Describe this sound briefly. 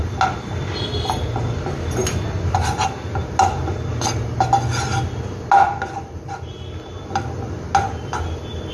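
A spatula tapping and scraping against a non-stick kadhai while butter melts in it.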